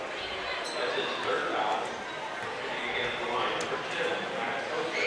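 Crowd chatter echoing in a school gymnasium while a free throw is taken, with a few soft basketball bounces. The crowd gets louder near the end as the shot goes up.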